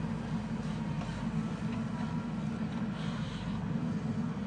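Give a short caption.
JCB 3DX backhoe loader's diesel engine running steadily under load as the backhoe arm digs, with a few short sharp knocks from the digging gear.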